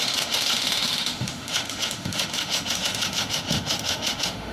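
Airsoft guns firing: a fast run of shots in the first second, then a string of sharp shots about six a second that stops shortly before the end.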